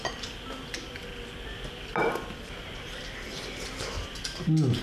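Light clinks of a metal ladle against porcelain bowls as congee is served, a few small clicks and one louder clink a little over one and a half seconds in.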